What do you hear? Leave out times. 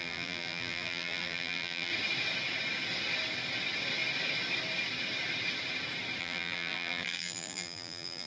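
CNC plasma cutter cutting metal: a loud hiss with a high whine that grows louder.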